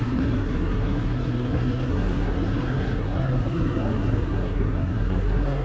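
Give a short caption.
Royal Enfield Classic 350's single-cylinder engine running as the motorcycle is ridden.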